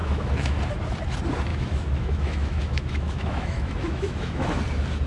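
A sailing yacht's engine running steadily with a low hum, heard from inside the wheelhouse, with wind noise and a few faint clicks over it.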